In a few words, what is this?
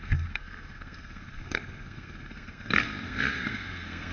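motorcycle engine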